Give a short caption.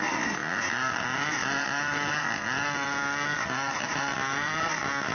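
Stihl 070 two-stroke chainsaw ripping lengthwise through a large log. The engine runs at high speed throughout, its pitch repeatedly sagging and recovering as the chain bogs under load in the cut.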